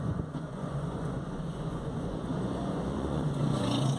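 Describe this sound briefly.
Steady engine and road noise of a car heard from inside the cabin while driving.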